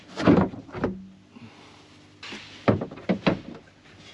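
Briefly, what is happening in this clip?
Combine cab's overhead air filter being slid and pushed in its headliner slot: a series of sharp knocks and clicks of the filter frame against the housing, with scraping and rustling between them.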